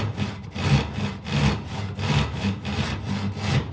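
Hand saw cutting across a pine 2x4, a steady run of short back-and-forth rasping strokes as the first kerf is started on the marked line.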